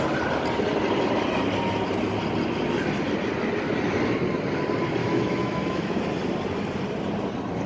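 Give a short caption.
Steady street traffic noise: vehicle engines and tyres running along the road.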